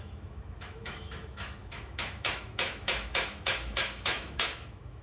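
Hammer tapping a fixing at a split air conditioner's metal wall-mounting plate, about three blows a second. The blows are light at first, then about two seconds in come about nine much harder ones before they stop.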